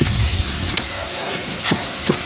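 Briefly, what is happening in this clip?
Scattered light clicks and creaks of woven basket strands being worked with a wooden pick while the rim stitches of a handmade balaio are tightened, over a low wind rumble on the microphone.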